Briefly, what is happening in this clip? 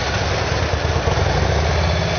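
2011 Harley-Davidson CVO Road Glide Ultra's Screamin' Eagle 110 V-twin engine idling steadily.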